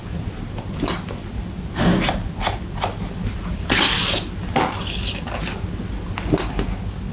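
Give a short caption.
Barber's scissors cutting sections of wet hair: a string of short, faint snips at irregular spacing.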